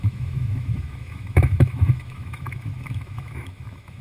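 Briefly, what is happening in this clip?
Surf washing and splashing around a plastic sit-on-top kayak, with a steady low wind rumble on the microphone and scattered sharp knocks against the hull.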